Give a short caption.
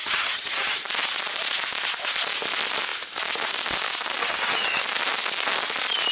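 A homemade launcher box of bottle rockets going off en masse. A few pops and whistles come first.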